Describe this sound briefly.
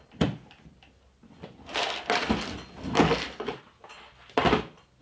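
Metal hand tools being handled and set down on a workbench: a string of sharp knocks and clicks.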